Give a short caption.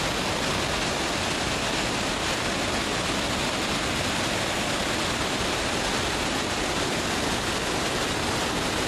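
Water pouring over the spillway of the Jatiluhur Dam and falling into the spillway basin: a steady, unbroken rush of falling water that stays even throughout.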